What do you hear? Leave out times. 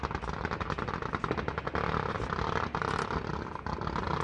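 Fireworks going off in a dense, rapid barrage.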